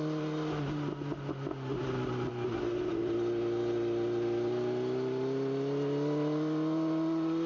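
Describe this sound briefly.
BMW S1000XR's inline-four engine under way, its pitch climbing and falling with the throttle.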